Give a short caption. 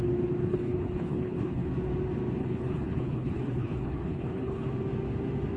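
EN57 electric multiple unit heard from inside the carriage while under way: its traction motor whine rises steadily in pitch as the train picks up speed.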